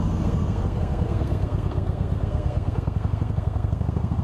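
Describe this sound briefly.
2008 Harley-Davidson Heritage's V-twin engine running under way at low town speed, a steady, rapid, low beat of firing pulses.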